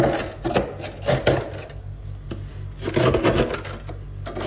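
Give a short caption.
Frost being scraped off the inside of a freezer with a hand-held scraper: runs of quick crunching, rasping strokes through soft built-up ice, with short pauses between runs.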